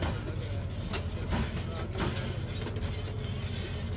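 Caterpillar D9H crawler dozer's diesel engine working under load with a steady low drone while it rips rocky ground, with track clatter and a few sharp clanks and knocks.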